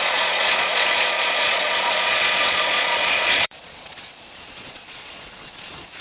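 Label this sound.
wood lathe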